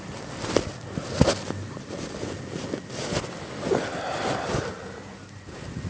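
Outdoor background noise broken by a few sharp clicks and knocks, the strongest about one and a half seconds in.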